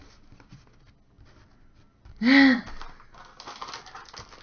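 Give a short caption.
Trading card pack wrapper being torn open and crinkled.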